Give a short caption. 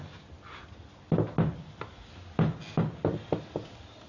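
Slow, heavy footsteps.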